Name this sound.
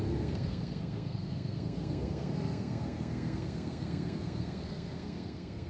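vehicle engine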